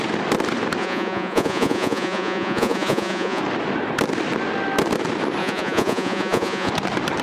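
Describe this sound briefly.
Aerial fireworks display: shells bursting and crackling in quick succession, a dense run of sharp cracks and bangs over a steady rumble.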